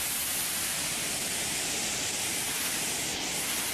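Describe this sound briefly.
Waterfall rushing steadily into a rocky pool, an even hiss spread across all pitches.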